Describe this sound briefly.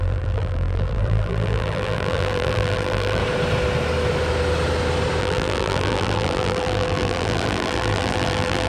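Bobcat T300 compact track loader's diesel engine running at a low idle.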